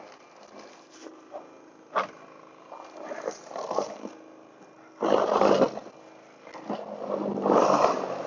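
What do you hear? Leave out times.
Toro Power Clear e21 60-volt cordless snow blower running, its electric motor and steel auger humming steadily. Repeated louder surges of rushing, scraping noise come as the auger bites into snow and throws it.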